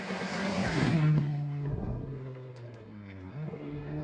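Hillclimb race car passing close at speed, its engine loudest about a second in. The engine note then falls away for a couple of seconds before the revs rise again near the end.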